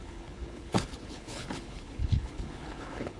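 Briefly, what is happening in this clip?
Gloved hands handling a high-top Air Jordan 1 Zoom Air CMFT sneaker: soft rustling and rubbing of its suede and fabric, with scattered sharp clicks and taps.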